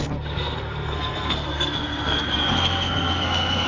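Jet aircraft engines whining, several high tones gliding slowly down in pitch over a low rumble.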